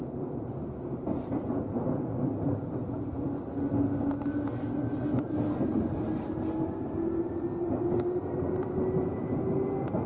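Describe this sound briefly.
Seibu 2000 series electric commuter train running, heard from inside the cab: traction motor whine rising steadily in pitch as the train accelerates.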